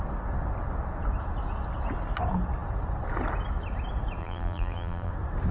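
Steady outdoor background hiss with a low rumble, broken by one sharp click about two and a half seconds in and a few faint, short bird chirps just after the middle.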